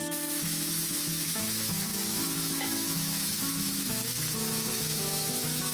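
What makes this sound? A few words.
frying food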